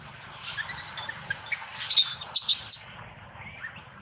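Infant long-tailed macaque screaming in distress as its mother handles it roughly: a few faint squeaks, then about two seconds in a burst of four or five sharp, shrill cries within a second.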